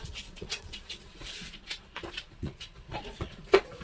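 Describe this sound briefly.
Golden retriever moving about on a wooden floor, its paws making scattered clicks and knocks, with two sharp thumps.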